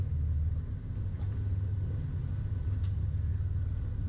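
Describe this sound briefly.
Sportfishing boat's inboard engines running with a steady low rumble and a hiss of water and wind over it, with a few faint clicks.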